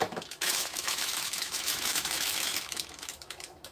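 Clear plastic bag crinkling and rustling as it is pulled out of a cardboard box and handled.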